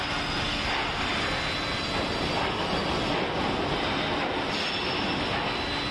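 Steel rolling mill cooling bed and roller table running: a steady clattering, grinding mechanical noise of steel bars moving over the rollers and rake notches, with a steady hum underneath and a few faint clanks.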